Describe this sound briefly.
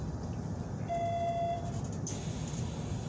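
Hanshin 9300 series electric train running along the line, a steady low rumble with occasional sharp clicks.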